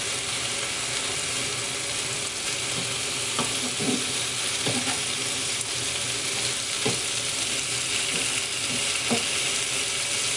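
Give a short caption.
Smoked bacon strips sizzling in a frying pan, a steady hiss that slowly grows louder. Now and then a metal fork knocks and scrapes against the pan as the strips are moved.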